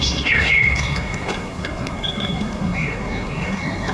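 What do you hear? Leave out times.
Mixed garden birdsong. There are many short high chirps.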